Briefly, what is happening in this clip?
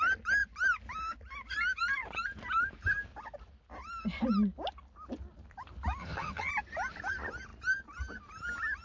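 A litter of young beagle puppies whining and whimpering, many short high cries overlapping one another.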